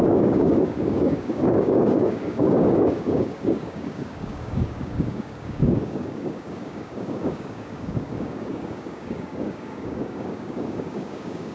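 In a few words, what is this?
wind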